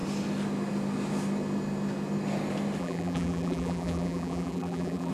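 A steady low mechanical hum, with a faint low rumble joining it about midway through.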